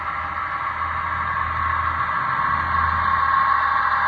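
Model Fairbanks-Morse Trainmaster diesel locomotive running along the layout track toward the camera: a steady hum and whine that grows louder as it approaches.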